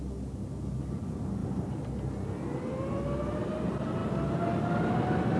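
Jet engine spooling up: a low rumble that grows steadily louder, with a rising whine coming in about halfway through.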